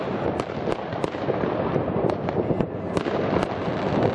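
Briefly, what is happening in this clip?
Fireworks going off all around at New Year: a continuous crackling din with many sharp bangs scattered throughout, no pause.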